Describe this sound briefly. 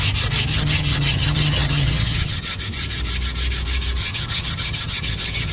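Electric angle grinder with a sanding pad running.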